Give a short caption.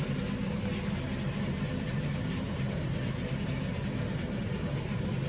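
Vaporetto (Venetian water bus) engine running steadily, a loud low rumble heard from on board.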